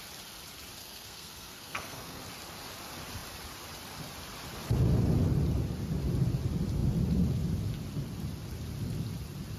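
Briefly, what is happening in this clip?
Heavy rain pouring onto pavement, a steady hiss.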